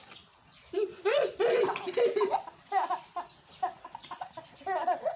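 A baby laughing, with an older child laughing along: after a quiet second or so near the start, a run of loud laughing peals, then shorter bursts toward the end.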